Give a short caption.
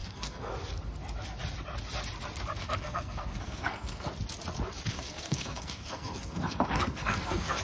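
American Bully dogs panting and scuffling through dry fallen leaves as they jump and tug at a spring-pole rope, with irregular rustles and crackles.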